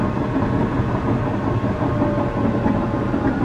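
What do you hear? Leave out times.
Caterpillar D6 bulldozer running and travelling over landfill trash: a steady engine drone with the steel tracks clattering, and thin wavering whines over it.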